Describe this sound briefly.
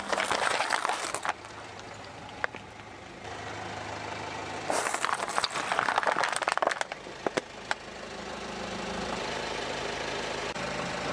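A car engine idling while a tyre rolls over and crushes plastic toys and plastic bottles of water beads: about six bursts of sharp cracking and snapping, with stretches of just the engine between them and abrupt cuts from one crush to the next.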